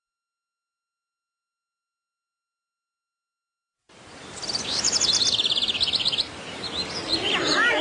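Silence, then birdsong starts about four seconds in: a fast high trill, then a flurry of short sweeping chirps.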